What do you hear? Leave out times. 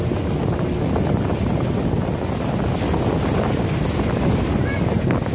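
Steady wind buffeting the microphone over the rush of water along the hull of a boat under way.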